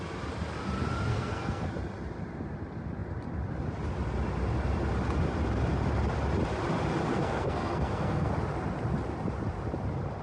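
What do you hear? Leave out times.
Strong gusting wind buffeting the microphone.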